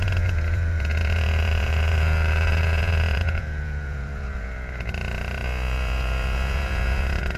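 IAME two-stroke kart engine running at low revs as the kart rolls slowly, its note bending up and down; it drops and quietens about three seconds in, then picks up a little again.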